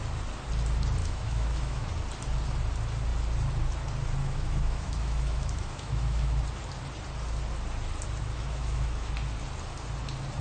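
Steady rain, an even patter with a low rumble underneath and a few faint drop ticks.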